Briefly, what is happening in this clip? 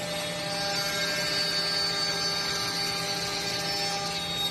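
Desktop CNC router spindle running with a steady whine while its bit carves a wooden workpiece turned on the rotary fourth axis.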